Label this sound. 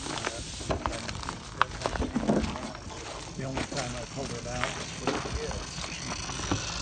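speech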